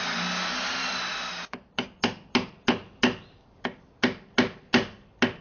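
Corded drill running steadily, boring a 1-inch Forstner bit into the end grain of a mesquite log, cut off abruptly about a second in. It is followed by about a dozen sharp hammer blows, roughly three a second, each with a short ring, tapping a steel lathe spur drive into the drilled hole to seat it.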